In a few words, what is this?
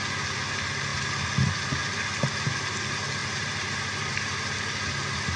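rain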